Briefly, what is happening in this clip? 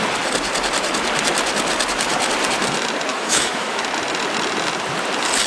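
River rapids rushing steadily, with a few short sharp clicks and snaps over the top.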